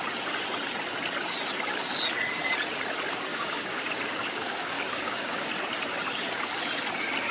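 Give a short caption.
River water running over rocks: a steady rushing and trickling.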